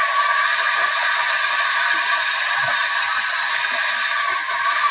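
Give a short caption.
Breville Barista Express BES870's built-in conical burr grinder running, a steady whir as it grinds coffee beans into the portafilter.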